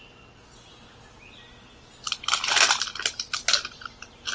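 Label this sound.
piping bag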